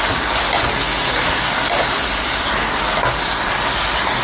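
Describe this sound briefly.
Chinese kale and holy basil stir-frying in sauce in a pan, a steady sizzle with scattered clicks of the wooden spatula against the pan as it is stirred.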